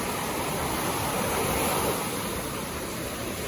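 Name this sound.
ocean surf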